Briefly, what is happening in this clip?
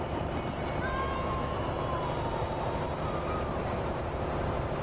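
Ferry engine running at a steady pitch, with people's voices in the background.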